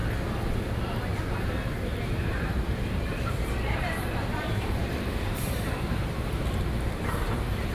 Gongguan - Street corner
Street corner, In front of the Restaurant, Sony PCM D50 + Soundman OKM II